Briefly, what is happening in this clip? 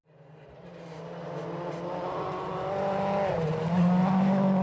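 Rally cars passing one after another at full speed, engines revving hard and rising and falling through the gear changes. There are four passes, each ending with an abrupt cut to the next.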